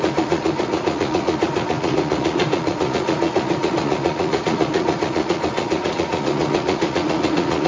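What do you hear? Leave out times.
CNY E960 computerized embroidery machine stitching steadily at speed, a fast even needle rhythm. It is running a test pattern after its bobbin case was replaced, and it runs smoothly with no trouble.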